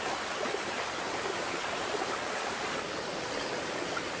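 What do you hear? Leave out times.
Stream water running steadily over rocks.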